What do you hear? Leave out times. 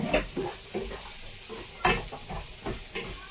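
A wooden spoon stirring diced vegetables in a non-stick frying pan, with irregular knocks and scrapes against the pan over a faint sizzle.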